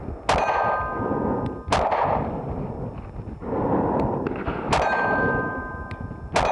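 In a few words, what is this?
pistol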